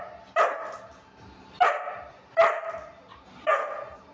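A dog barking four times in sharp, loud barks at an uneven pace, excited and demanding its dinner.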